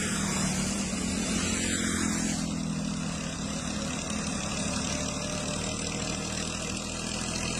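Sonalika tractor's diesel engine running steadily.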